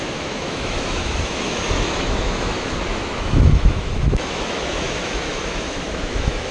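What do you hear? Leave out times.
Sea surf washing over rocks at the foot of the cliff, a steady rushing noise.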